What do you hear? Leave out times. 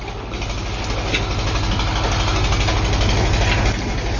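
An engine or motor running steadily with a low, evenly pulsing throb.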